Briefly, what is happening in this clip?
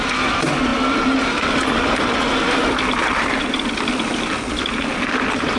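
Electric mountain bike riding fast down a rough dirt trail: tyres rolling and the bike rattling over rocks and roots, with frequent irregular knocks and a steady hum underneath.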